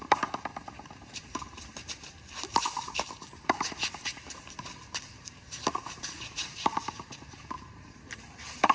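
Frontón a mano rally: sharp smacks of bare hands striking the hard rubber ball and of the ball hitting the concrete wall and court, coming at irregular intervals with a brief ring after some of them.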